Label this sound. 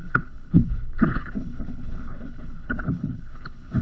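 water lapping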